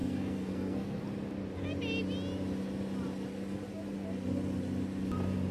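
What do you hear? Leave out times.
Heavy construction machinery running with a steady low engine hum.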